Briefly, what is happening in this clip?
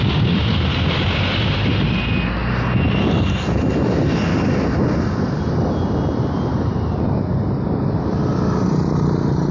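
Motorcycle riding along a road: steady wind rumble on the microphone over the running engine and tyre noise.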